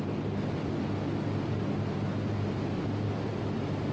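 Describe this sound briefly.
Chassis dynamometer session on a BAIC BJ20 1.5 turbo: a loud, steady rushing noise with a low hum, the dyno's cooling fan blowing with the car running on the rollers.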